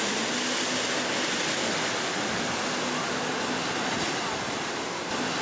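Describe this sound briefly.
Rescue jet ski's engine running and changing revs as it tows a rescue sled through breaking surf, over the steady wash of waves.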